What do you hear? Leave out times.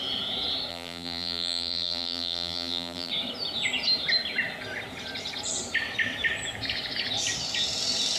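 Nightingales singing in a dawn chorus: phrases of quickly repeated notes, clicks and trills.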